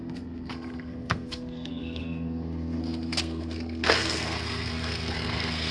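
Water pouring and splashing out of a pool vacuum's cartridge filter as it is lifted out of the water, starting about four seconds in. A steady low electric hum runs underneath.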